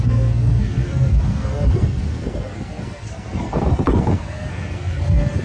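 A low, dense rumble with people talking in the background.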